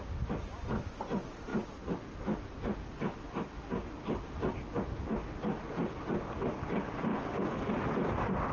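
DB class 23 steam locomotive 23 105, a two-cylinder 2-6-2, working a passenger train: a steady exhaust beat of about three chuffs a second. The beats grow louder near the end as the engine draws closer.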